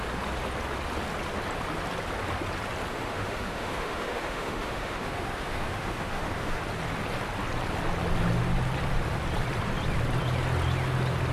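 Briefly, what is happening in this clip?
Steady rushing noise of flowing river water.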